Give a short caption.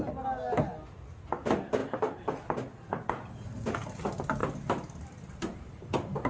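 Heavy fish-cutting knife chopping through trevally on a wooden block.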